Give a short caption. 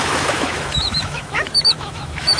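A flock of black skimmers calling with short, nasal, honk-like yaps, with a few brief high chirps mixed in, over the wash of surf.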